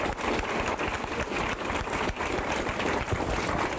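Large audience applauding, a dense, steady patter of many hands clapping at the end of a talk.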